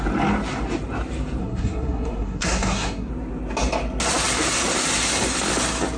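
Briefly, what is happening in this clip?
Kitchen handling sounds over a steady low hum.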